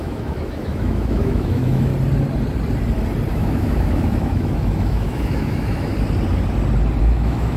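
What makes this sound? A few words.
vehicle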